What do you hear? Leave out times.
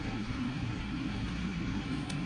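Steady low mechanical hum, with a few faint small clicks of screws and parts being handled at the top of a steering column.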